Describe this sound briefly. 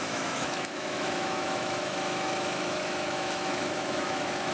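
High-pressure washer running: a small engine's steady drone under the hiss of the water spray.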